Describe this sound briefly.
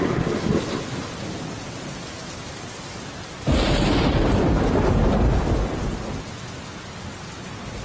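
Steady heavy rain with rolling thunder.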